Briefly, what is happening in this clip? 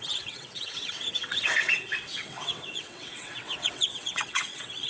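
Muscovy ducklings peeping, many short high peeps in quick irregular runs.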